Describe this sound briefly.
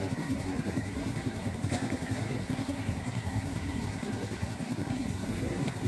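Off-road vehicle engine idling steadily, an even low running with a couple of faint clicks.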